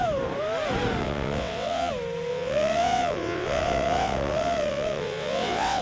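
FPV drone's electric motors and propellers whining, the pitch swooping up and down quickly and constantly as the throttle changes through the turns.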